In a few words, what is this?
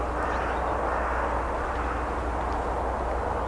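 crow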